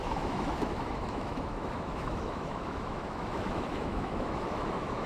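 Sea waves washing and swirling over shoreline rocks, a steady rushing wash, with wind on the microphone.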